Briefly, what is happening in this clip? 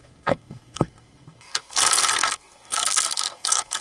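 Workshop hand work: a few separate clicks and knocks.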